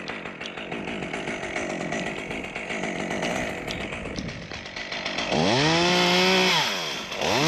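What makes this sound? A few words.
chainsaw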